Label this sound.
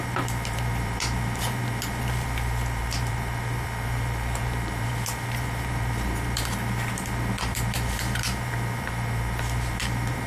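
acrylic case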